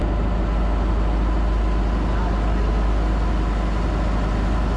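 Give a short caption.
Motorboat engine running steadily while the boat travels at speed, mixed with wind rumble and rushing water from the hull. The noise breaks off for two very short gaps.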